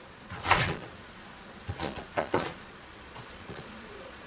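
Kitchen knife cutting through fresh ginger root onto a wooden cutting board: a few sharp knocks, the loudest about a second in, then three more close together about halfway through.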